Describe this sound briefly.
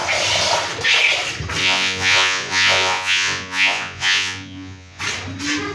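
Cow being milked by hand.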